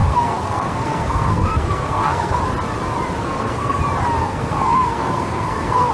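A large flock of gulls calling together, a dense chorus of many short overlapping calls with no pause.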